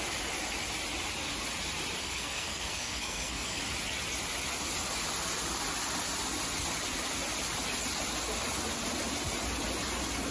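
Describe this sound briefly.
Steady rushing of running water, an even hiss-like wash that holds at one level throughout.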